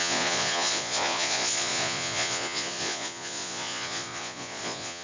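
Rummaging through trash in a dumpster: a plastic dish drainer clattering and trash bags rustling, with a burst of sharp clicks and knocks in the first two seconds, then quieter rustling.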